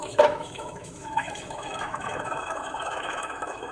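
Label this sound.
running water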